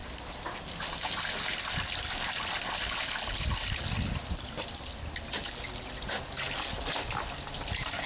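Water splashing and trickling as a Cairn terrier plays in it, with irregular splashes and a few dull low thumps about three and a half seconds in.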